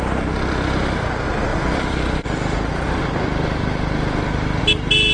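Royal Enfield Bullet's single-cylinder engine running steadily while riding, with a dense steady road noise. Near the end a horn gives a few short beeps in quick succession.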